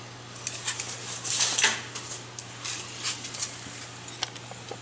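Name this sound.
wire handling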